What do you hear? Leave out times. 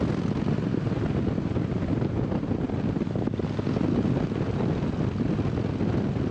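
2007 Harley-Davidson Dyna Super Glide Custom's 1584 cc V-twin through a Vance & Hines exhaust, accelerating up through the gears.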